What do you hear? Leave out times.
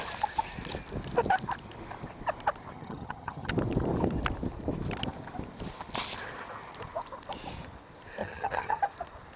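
A bucket of water thrown onto a person in a plastic poncho, splashing and sloshing over the plastic, with several short bursts of splashing and spattering.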